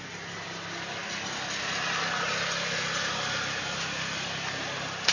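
A steady low hum with the wash of a vehicle passing, swelling through the middle and fading. A few sharp clicks come shortly before the end.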